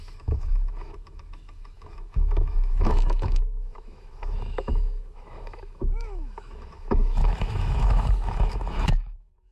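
Handling noise on an action camera's microphone: rubbing, bumps and low rumble as the camera is moved about, with a short pitched sound that rises and falls about six seconds in and a sharp knock near the end.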